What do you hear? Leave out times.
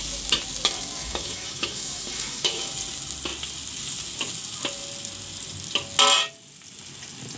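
Chopped shallots, garlic and ginger sizzling in oil in a wok while a spatula stirs and scrapes against the pan. A steady sizzle runs under the stirring.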